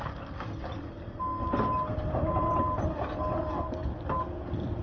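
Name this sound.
excavator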